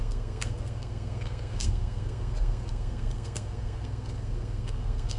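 Craft knife blade giving a few scattered sharp clicks and scrapes as it trims at a small piece held in the fingers, over a steady low hum.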